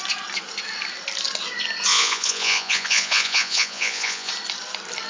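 Crisp jhuri bhaja (fried gram-flour sev) crackling as it is crumbled between the fingers and scattered over papri chaat: a run of small crunchy ticks, busiest in the middle.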